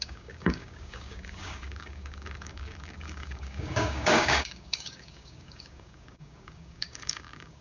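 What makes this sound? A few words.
spoon stirring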